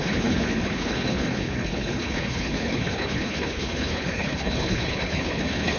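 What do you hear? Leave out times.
Mixed freight train of hopper, gondola and tank cars rolling past: a steady, loud rumble of steel wheels on rail, with a few clicks and a faint thin high whine.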